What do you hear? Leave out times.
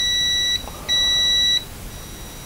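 Aneng V01A multimeter's continuity beeper sounding as the test-lead tips are touched together and parted.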